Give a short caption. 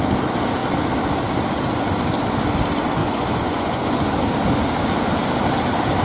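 Motorised outrigger fishing boat's engine running steadily, a constant low hum under an even noisy hiss.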